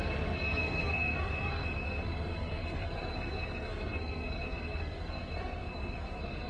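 WDP4D diesel-electric locomotive running along the platform at close range, a steady low engine rumble with a thin high whine through it, slowly fading as it draws away.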